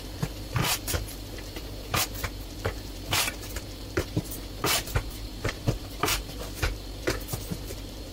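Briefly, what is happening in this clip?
Metal bench scraper clicking and knocking against a stainless steel worktop as bread dough is cut into portions, with light handling of dough pieces on a kitchen scale.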